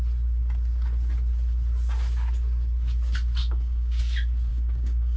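A steady low hum throughout, with faint rustles and light knocks as a 27-inch iMac is lifted by its stand and laid face down on a towel.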